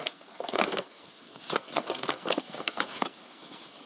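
Plastic flour bag crinkling and rustling in irregular bursts as a spoon is dug into it to scoop flour; the rustling stops a little after three seconds in.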